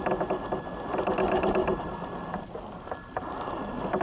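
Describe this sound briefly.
Traxxas TRX-4 RC crawler climbing a steep grassy slope.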